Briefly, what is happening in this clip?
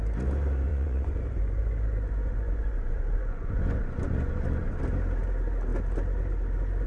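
Adventure motorcycle engine running under throttle off-road, its revs rising and falling again and again as the rider works the throttle.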